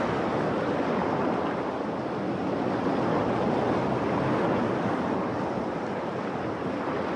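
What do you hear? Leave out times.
Ocean surf breaking and washing in, a steady rush that slowly swells and eases.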